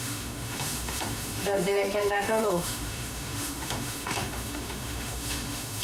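Wooden spatula stirring and scraping a thick jaggery and dal filling around a non-stick pan over a gas flame, with a low sizzle and scattered clicks of the spatula against the pan. The filling is being cooked down until it thickens. A brief stretch of voice comes about one and a half seconds in.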